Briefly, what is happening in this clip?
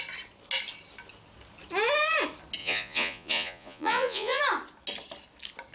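Metal forks scraping and clinking against plates as people eat noodles, in many short irregular clicks.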